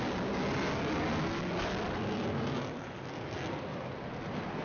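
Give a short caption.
Fighter jet engine noise from low airshow passes.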